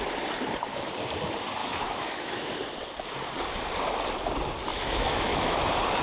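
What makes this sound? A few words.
lake waves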